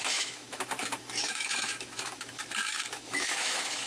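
Wooden jack loom being worked: a boat shuttle passed through the shed, then the beater and treadles knocking. The result is an irregular run of wooden clicks and clacks.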